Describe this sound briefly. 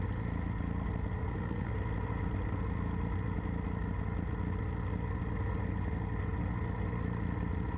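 Harley-Davidson Road Glide's V-twin engine running steadily at an even cruising speed, with the rumble of road and wind underneath.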